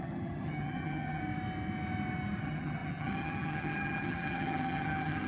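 Twin electric ducted fans of a large RC Airbus A330 model airliner in flight: a steady high whine that steps up in pitch twice, about a second in and again about three seconds in, as the fans speed up.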